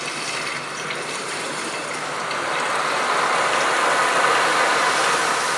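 Museum gallery soundscape played over ceiling speakers: a steady rushing ambience, swelling slowly from about halfway through.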